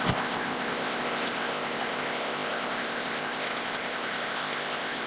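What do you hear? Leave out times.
Kioti CS2220 sub-compact tractor's diesel engine running steadily, warming up just after a cold start at −22 °C.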